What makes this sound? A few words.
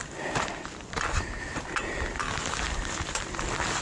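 footsteps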